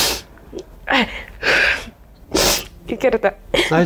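A woman crying: four sharp sniffling, sobbing breaths, one of them with a short falling whimper, then a couple of tearful words near the end.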